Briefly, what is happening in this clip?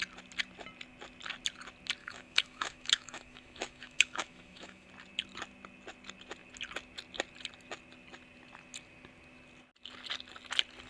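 Close-miked chewing and crunching of spicy mango salad and rice.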